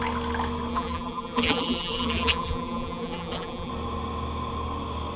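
Thin trickle of water running from a single-lever bathroom sink faucet into the basin, the weak flow of low water pressure even though the faucet is new. A louder hiss lasts about a second from around one and a half seconds in, over a steady background hum.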